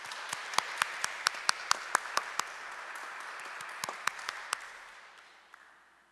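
Applause for an announced prize winner, a crowd clapping with several sharp, louder claps from someone close by, dying away over the last second or two.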